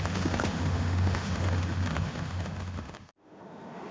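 Rain easing off: scattered drops ticking over a steady hiss, with a low hum underneath. About three seconds in it cuts off sharply, leaving only a faint hiss.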